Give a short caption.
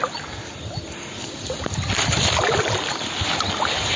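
Water splashing and dripping as a gill net with small fish caught in it is lifted out of a shallow flooded rice paddy and handled, with legs sloshing through the water.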